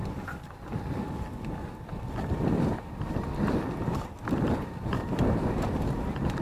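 Wind buffeting the camera microphone of a mountain bike riding a dirt singletrack, in gusty swells, with scattered sharp clicks and rattles from the bike over rough ground and a faint steady whine underneath.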